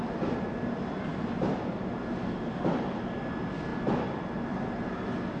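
A passenger train at the station platform making a steady running noise, with a short knock about every second and a quarter.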